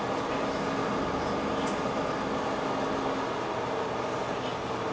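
Steady interior running noise of a Mercedes-Benz Citaro C2 K hybrid city bus: an even hum of drivetrain and road noise, heard from inside the passenger cabin, with a low steady tone in it for the first few seconds.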